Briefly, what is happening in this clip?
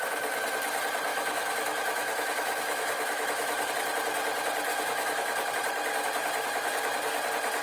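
Electric sewing machine stitching a long seam.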